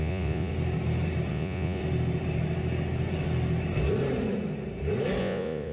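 Sea-Doo GTS 130 jet ski's Rotax three-cylinder four-stroke engine idling steadily, then revved twice, about three and a half and four and a half seconds in, rising to near 6000 RPM.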